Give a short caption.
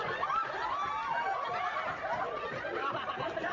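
A group of people laughing and calling out over one another, many voices at once without a break.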